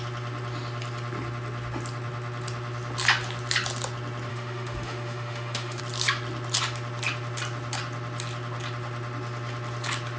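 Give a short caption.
Close-up eating sounds of raw cabbage leaves being peeled and chewed with rice: scattered irregular crisp clicks and crunches over a steady low hum.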